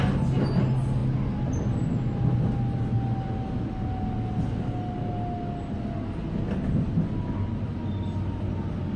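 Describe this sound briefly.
Ride inside a Seoul Line 1 electric commuter train slowing into a station: a steady rumble of wheels and running gear, with a high whine that slides down in pitch as the train slows.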